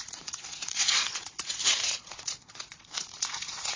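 Foil wrapper of a Marvel Flair trading card pack crinkling and tearing as it is ripped open by hand and peeled off the cards, a dense crackle that is loudest about one to two seconds in.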